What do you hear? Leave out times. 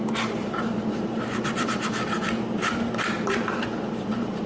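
Edge of a Kydex plastic holster being sanded by hand, short scratchy rasping strokes coming in bunches with short pauses between them, done slowly to round off a sharp corner.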